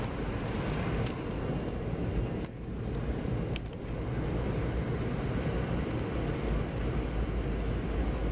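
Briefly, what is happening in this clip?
Steady cabin noise inside a Boeing 717 jetliner in descent.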